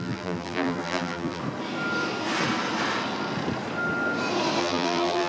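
A vehicle reversing alarm beeping on and off, with a PCC streetcar rolling closer along curved track. Near the end the streetcar's wheels start to squeal on the curve.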